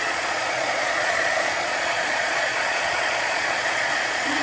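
Small handheld electric dryer blowing steadily, drying wet chalk paste on a chalkboard.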